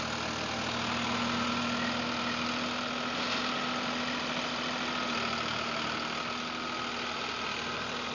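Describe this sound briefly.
Farmtrac 60 tractor's diesel engine running steadily under load while pulling a rotavator through dry soil, a constant drone with a steady hum in it.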